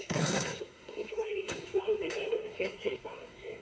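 A short, loud clatter of metal utility-cart parts being handled and picked up, followed about a second later by a single sharp knock, over talk in the background.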